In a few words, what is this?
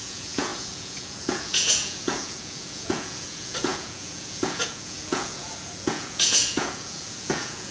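spray gun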